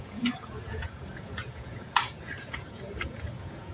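Indoor shop ambience: a low steady background hum with scattered, irregular light clicks and ticks, one sharper click about two seconds in.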